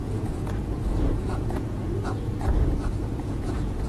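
Pen writing on paper: a run of short scratchy strokes as words are written out, over a steady low background hum.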